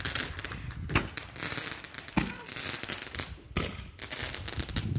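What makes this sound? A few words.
firework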